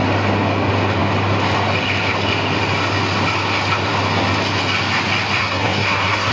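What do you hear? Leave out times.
Precious-metal refining reverberatory furnace in full operation during a violent reaction of its charge: a loud, steady roar with a low hum underneath.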